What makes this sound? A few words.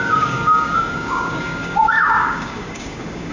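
whistling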